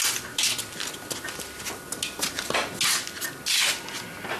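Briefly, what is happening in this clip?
Footsteps scuffing across a floor with the rustle of clothing: a scatter of short, soft scuffs and swishes.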